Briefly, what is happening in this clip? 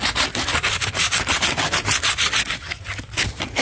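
60-grit sandpaper rubbed by hand over the tip of a green, still-wet wooden walking stick in quick back-and-forth strokes, a steady repeated rasping.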